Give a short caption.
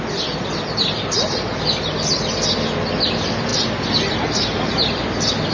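Small birds chirping in many quick, short notes throughout. Under them is the low, steady drone of the express train's diesel locomotive, which grows gradually louder as the train approaches and passes.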